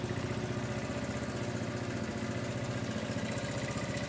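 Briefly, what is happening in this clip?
1969 Honda CT90 Trail 90's 89 cc single-cylinder four-stroke engine running steadily at idle on a cold start without choke.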